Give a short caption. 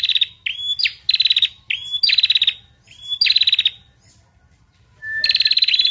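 Female ashy tailorbird calling.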